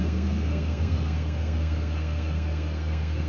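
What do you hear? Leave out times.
A motor running steadily with a deep hum.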